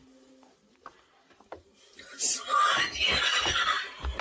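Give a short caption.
Wooden spoon spreading thick cheese sauce in a metal baking pan: scattered scrapes and soft wet sounds.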